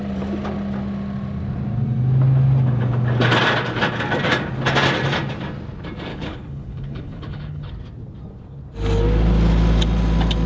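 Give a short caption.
Skid steer's diesel engine running at a steady pace while its grapple handles logs onto a wooden-decked steel trailer, with repeated sharp knocks and clanks of log and metal.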